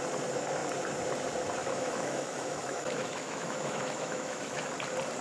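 Rice boiling hard in a large aluminium pot, a steady, even bubbling of starchy water at a full boil.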